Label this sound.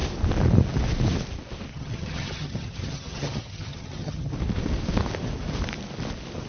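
paper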